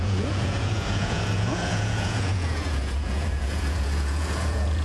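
Steady low hum of a running vehicle engine over street traffic noise; the hum drops slightly in pitch about halfway through.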